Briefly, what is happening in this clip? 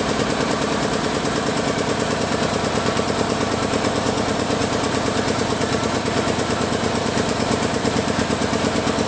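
Harbor Freight 8-ton air-over-hydraulic ram's air-driven pump running with a rapid, even pulsing as it extends the ram and pushes the tubing bender's arm around.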